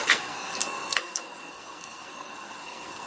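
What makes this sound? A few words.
metal scraper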